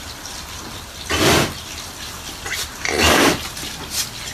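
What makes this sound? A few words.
cow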